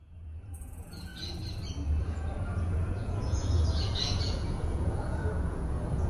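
Outdoor ambience fading up from silence: birds chirping over a low steady rumble, with a thin steady high-pitched tone joining about a second in.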